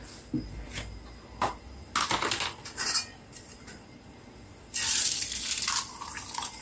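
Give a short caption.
A few light clicks and knocks as a blender jar and its lid are handled.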